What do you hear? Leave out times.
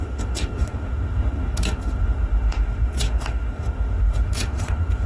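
Scissors snipping tiny slits around the edge of a small paper circle covered in clear tape.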